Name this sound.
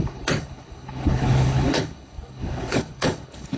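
hammer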